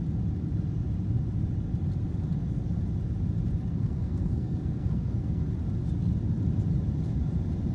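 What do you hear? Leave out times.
Cabin noise of a Boeing 777 landing.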